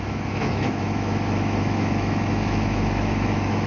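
Pump motor of a 3-in-1 LCD laminating machine running with a steady hum as the laminating cycle builds pressure, growing louder over the first two seconds and then holding level; a light click about a second in.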